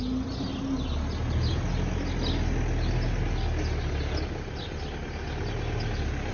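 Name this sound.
engine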